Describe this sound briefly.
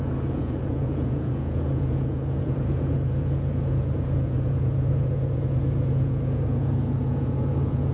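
Diesel locomotives of an approaching BNSF train, their engines running with a steady low drone.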